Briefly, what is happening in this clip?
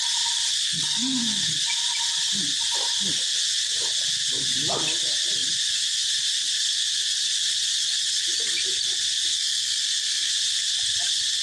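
Steady, unbroken chorus of forest insects.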